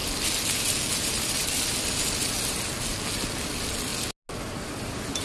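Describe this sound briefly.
Food sizzling in a pan over a campfire, with the wood fire crackling.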